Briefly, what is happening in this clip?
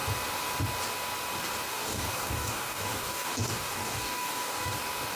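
Sparse, faint keystrokes and clicks from a computer keyboard, with a few soft knocks, over a steady faint tone and hiss.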